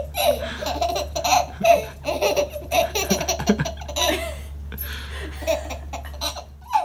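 Baby laughing in a long run of short belly-laugh bursts, cutting off suddenly near the end.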